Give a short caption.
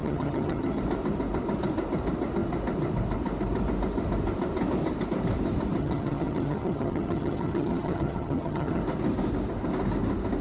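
R32 subway train running at speed, heard from inside the car: a steady rumble of wheels on rail and motor noise, with many quick clicks from the track.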